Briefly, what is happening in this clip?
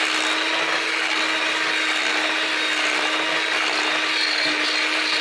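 Electric hand mixer running steadily, its beaters whipping eggs and sugar in a stainless steel bowl.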